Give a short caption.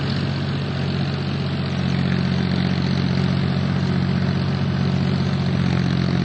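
John Deere 5050D tractor's three-cylinder diesel engine running steadily as it pulls a Shaktiman rotavator through a flooded paddy field.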